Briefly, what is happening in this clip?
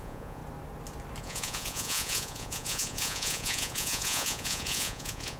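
Crinkling of a plastic trading card pack wrapper in gloved hands as the pack is opened. It comes in two spells.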